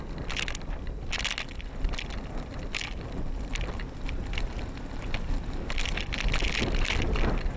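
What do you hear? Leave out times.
Low road and engine rumble of a car driving on wet streets, with frequent irregular clicks and knocks from a loosely mounted 808 keychain camera rattling in its mount. Now and then there is a brief rush of hiss.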